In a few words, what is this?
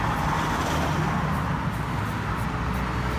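traffic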